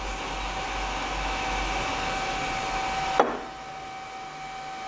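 Steady whooshing workshop machine noise with a high steady whine above it. About three and a half seconds in there is a sharp click and the whooshing cuts off, leaving the whine.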